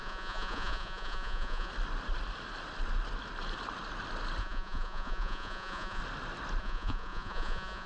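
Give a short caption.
Fast river rapids rushing past close by, a steady churning of white water, with gusts of wind buffeting the microphone.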